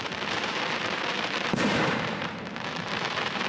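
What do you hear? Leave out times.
Aerial firework shells bursting one after another in a professional display, each sudden bang trailing off slowly.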